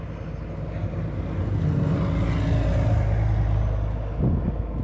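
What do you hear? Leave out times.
City bus driving past on a snowy street.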